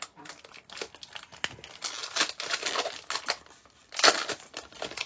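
Foil Pokémon booster pack wrapper being torn open and crinkled by hand, an irregular run of crackles with a louder burst about three and a half seconds in.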